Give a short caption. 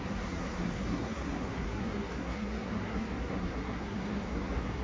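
SEPTA Regional Rail electric multiple-unit commuter train on the far track, giving a steady rumble.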